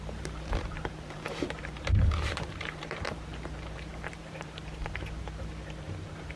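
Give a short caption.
A cat chewing and crunching a raw chicken back, with many sharp cracks of bone between its teeth.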